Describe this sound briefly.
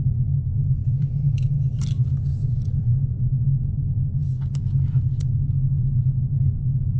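Steady low rumble of the ferry's engines, heard inside a passenger cabin while the ship is under way. A few faint clicks and taps from chopsticks and a wooden bento box being handled sit on top of it.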